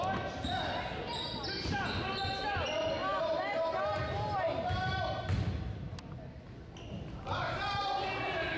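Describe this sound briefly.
A basketball bouncing on a hardwood gym floor a few times.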